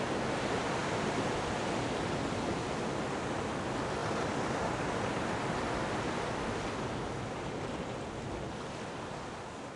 Big waves, sound of the waves
Zoom H4n+Rode NT4(soundmap 20120711-11 )
New Taipei City, Taiwan, 11 July 2012, 06:03